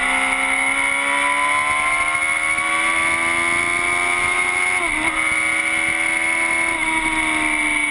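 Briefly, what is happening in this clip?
Motorcycle engine at speed on a racetrack, its pitch rising and falling with the throttle through the corners, with three brief sharp dips.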